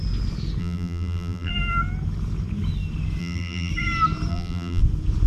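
Domestic cat meowing twice: a short meow about two seconds in, then a longer one that falls away at its end. Underneath is a low rumble that gets louder near the end.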